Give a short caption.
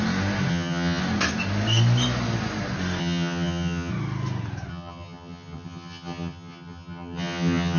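Homemade mini buggy's underbone motorcycle engine running.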